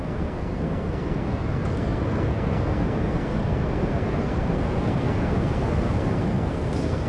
Puerto Percy, Región de Magallanes y de la Antártica Chilena, Chil - storm log - abandoned sport hall
Puerto Percy, abandoned sports hall, wind SW 8km/h
Campamento Puerto Percy, build by the oil company ENAP in 1950, abandoned in 2011.